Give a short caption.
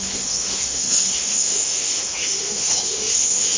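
Water from a garden hose running and splashing during a car wash.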